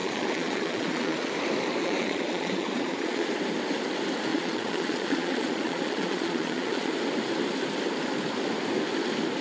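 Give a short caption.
River water rushing steadily past, the river running high after a spate.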